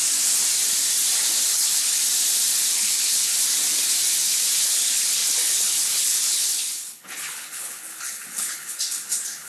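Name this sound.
shower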